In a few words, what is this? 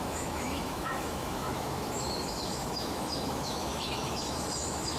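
birds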